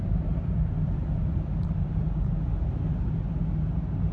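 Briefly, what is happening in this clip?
Inside the cab of a Ford F-350 Super Duty with a Triton V10 at highway speed: a steady engine and road drone.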